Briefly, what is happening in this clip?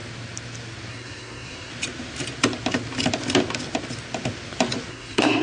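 Small screws being driven with a Phillips screwdriver into the plastic frame of a Coinco Mag bill validator.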